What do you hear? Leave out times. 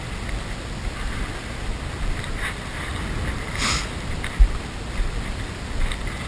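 Wind buffeting the camera's microphone in an uneven low rumble.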